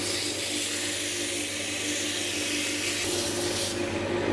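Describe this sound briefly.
Sandpaper rubbing against a glued-up block of coloured pencils spinning on a wood lathe, a steady scraping hiss over the lathe motor's hum.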